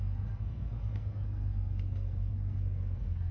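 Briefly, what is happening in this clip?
Double-decker bus engine and drivetrain heard from inside on the upper deck.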